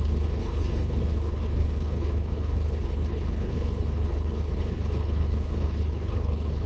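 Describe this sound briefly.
Scania N230UD double-decker bus's five-cylinder diesel engine running with a steady low hum, heard from inside the passenger saloon.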